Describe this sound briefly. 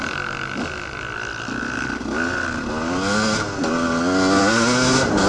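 Enduro motorcycle engine heard from on board, revving up and down as it is ridden cross-country, its pitch climbing in repeated sweeps as the rider opens the throttle and changes gear.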